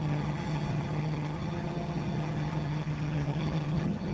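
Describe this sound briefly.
Quadcopter's electric motors and propellers whirring, heard from the craft's own onboard camera, a steady hum over a broad hiss.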